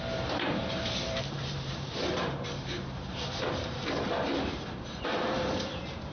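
Sheet-metal Bronco front fender being handled and pushed into place against the body: a handful of scattered knocks and rubbing of metal against metal.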